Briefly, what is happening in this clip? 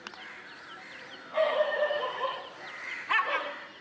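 Small birds chirping steadily outdoors.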